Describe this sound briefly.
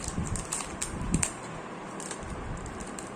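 Thin plastic protective film crinkling and crackling as it is peeled off a new smartphone, a run of short irregular crackles over a steady background hiss.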